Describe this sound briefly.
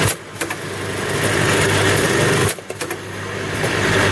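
CX-YGF eyedrop filling, plugging and capping machine running.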